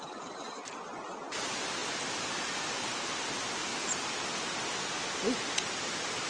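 Steady, even rushing background noise outdoors, with a couple of faint short chirps about five seconds in.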